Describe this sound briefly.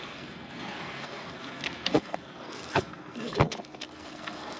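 Water lapping against a kayak hull.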